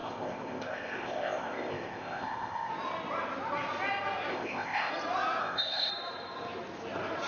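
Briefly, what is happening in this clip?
Indistinct voices of spectators and coaches echoing in a large gymnasium.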